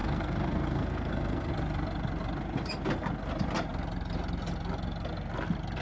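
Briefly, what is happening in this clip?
Renault 652 tractor's diesel engine running steadily.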